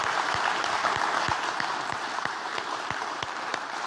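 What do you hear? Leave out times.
Congregation applauding, with a few sharp nearby claps standing out.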